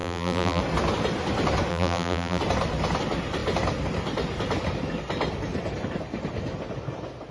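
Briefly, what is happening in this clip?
JR Shikoku limited express Shiokaze electric train passing close by. Its rumble builds, and at its loudest the wheels clack over rail joints several times before it fades away.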